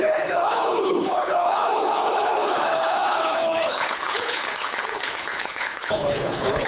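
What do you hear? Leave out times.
A team of men shouting together in a huddle, a loud battle cry of many overlapping voices.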